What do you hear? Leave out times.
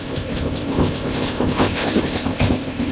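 Track sounds of a moving LHB passenger train heard from an open coach door: a steady wheel rumble with repeated clickety-clack over rail joints, close alongside another train's coaches.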